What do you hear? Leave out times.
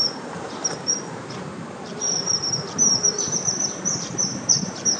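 Common kingfisher calling.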